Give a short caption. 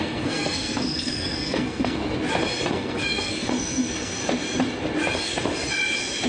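Class 390 Pendolino electric trains passing close at speed: a steady, loud rush of wheel and air noise with rapid rail clatter.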